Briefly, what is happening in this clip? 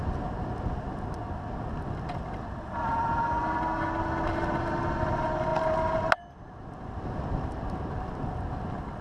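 Wind rushing over a handlebar-mounted action camera's microphone, with road noise, as a bicycle rides along a paved path.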